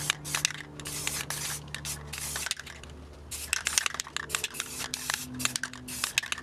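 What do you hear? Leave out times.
Aerosol spray paint can sprayed in many short, quick bursts of hiss, dabbing white paint along the edge of a torn-paper mask to build up clouds.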